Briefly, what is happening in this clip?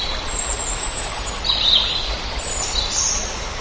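An aviary of canaries and Lady Gouldian finches chirping and calling in many short, high-pitched notes, scattered all through, over a steady low rumble.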